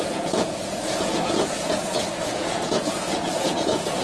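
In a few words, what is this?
wok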